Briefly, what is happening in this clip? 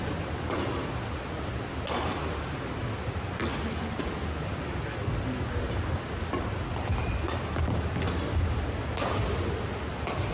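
Badminton rackets striking a shuttlecock in a fast doubles rally.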